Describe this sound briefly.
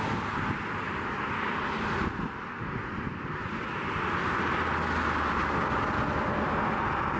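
Boeing 737 jet airliner on final approach.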